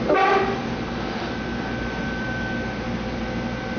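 A short burst of laughter about half a second in, then a steady hum carrying a thin high tone that fades near the end.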